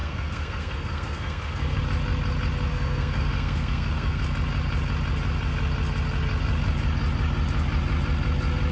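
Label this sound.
truck engine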